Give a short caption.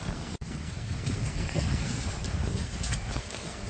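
Wind buffeting the microphone.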